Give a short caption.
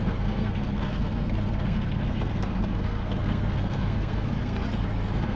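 Steady low hum of a car idling, heard inside the cabin, with rain pattering on the car.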